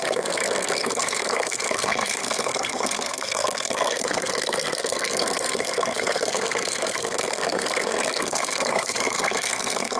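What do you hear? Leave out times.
Coffee pouring in a steady thin stream into a porcelain cup: a continuous splashing trickle of liquid falling into liquid, with no break.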